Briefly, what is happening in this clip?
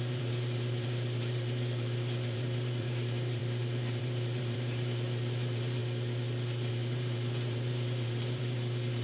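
1962 RCA Whirlpool LJA70 washing machine running with a steady motor hum.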